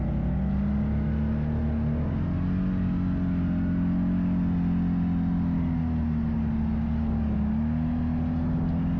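Off-road vehicle engine running continuously under throttle, its pitch dipping and climbing again a few times as the rider eases off and gets back on the gas.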